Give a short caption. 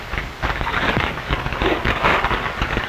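A folded newspaper clipping being unfolded by hand, the paper crackling and rustling irregularly.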